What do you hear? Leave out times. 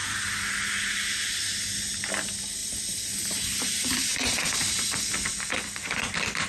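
Ginger ale poured from a bottle into a tall glass of ice.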